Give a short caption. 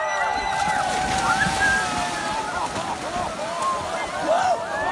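A crowd of people splashing through ice-cold lake water, with many voices yelling and shrieking over one another throughout.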